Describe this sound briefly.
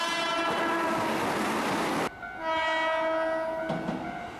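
Keihan Railway electric trains sounding their horns.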